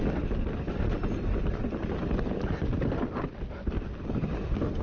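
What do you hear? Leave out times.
Mountain bike riding fast down a dirt forest trail: tyre noise on dirt and roots with frequent irregular rattles and knocks from the bike as it bounces over the rough ground.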